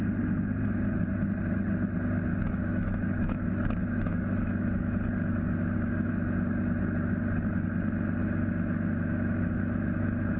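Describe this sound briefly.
BMW G650GS single-cylinder engine running steadily as the motorcycle cruises on the open road.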